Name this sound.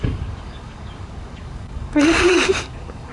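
dog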